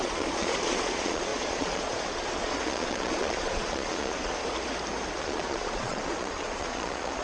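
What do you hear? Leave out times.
A stream's water flowing steadily, an even rush of water noise that does not change.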